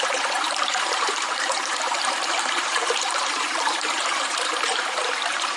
Water stream flowing in a river. Nature sounds recorded in the Scottish Borders.
Please put in the description.
Audio
Calm Stream In Forest by Sonny Fascia
babbling, stream, river, trickle, flow, relaxing, forest, creek, gurgle, ambient